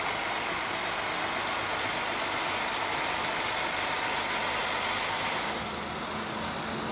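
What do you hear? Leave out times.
Road traffic noise with a heavy truck's engine running.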